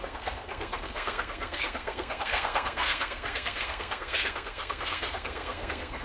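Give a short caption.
Distant steam locomotive working hard: a rhythm of exhaust chuffs that grows steadily louder and clearer as the train approaches.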